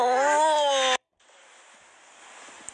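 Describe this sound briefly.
A toddler's whimpering cry.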